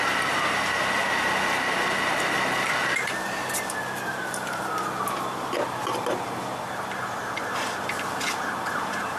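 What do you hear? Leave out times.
A siren wailing.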